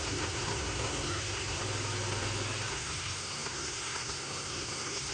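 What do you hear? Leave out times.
Small engine of a homemade band sawmill running steadily under load while the band blade saws lengthwise through a wooden beam, with an even hiss from the cut.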